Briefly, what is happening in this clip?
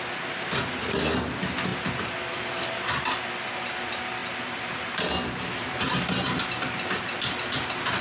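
A fender roller being worked around a car's rear wheel arch: irregular metallic clicks and clacks from the tool's pivot and hub mount as the roller is pushed along the fender lip.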